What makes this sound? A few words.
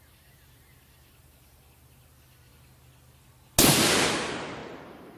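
rifle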